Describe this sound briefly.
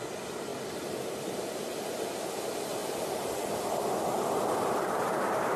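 Ocean waves breaking on a beach.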